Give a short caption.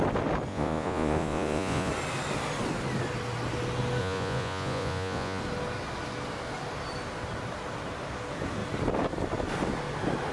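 Busy city road traffic: taxis and double-decker buses driving past, their engines rising and falling in pitch as they pull away.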